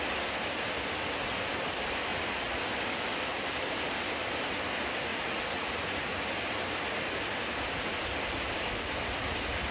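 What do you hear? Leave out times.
Steady rain falling, an even continuous hiss.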